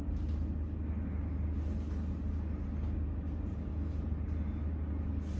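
Steady low room hum, with a few faint soft rustles as hands press and knead the legs through a blanket.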